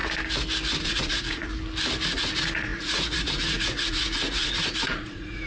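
Stiff-bristled chain brush scrubbing rapidly back and forth along a motorcycle drive chain wet with chain cleaner, a quick run of even scratchy strokes with a short break about two seconds in, stopping near the end.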